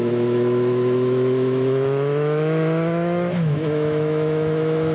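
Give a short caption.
Triumph Street Triple 765RS inline-three engine through a Scorpion Serket Taper carbon exhaust, under way.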